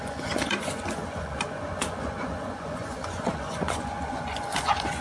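Scattered light clicks and taps as hands handle an album's CD on its tray hub and the paper booklet and inserts, over a faint steady hum.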